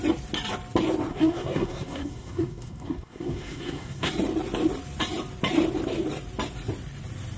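Metal spatula scraping and clinking against an aluminium wok in irregular strokes, stir-frying a blended spice paste in oil.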